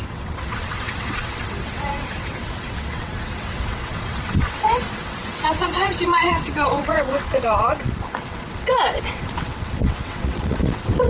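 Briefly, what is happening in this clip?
Low steady outdoor background noise.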